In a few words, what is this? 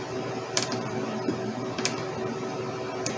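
screwdriver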